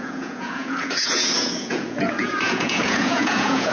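A knife working through a watermelon on a wooden cutting board: a short scraping slice about a second in and light clinks of the knife on the board, with voices faintly behind.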